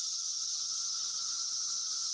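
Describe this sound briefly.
A dense chorus of Brood II periodical cicadas singing without a break. A high, hissing buzz runs over a lower, steady droning tone.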